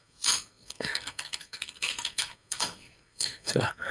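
Computer keyboard being typed on: an irregular run of soft key clicks, with a louder click about half a second in, as a name is entered for a new module.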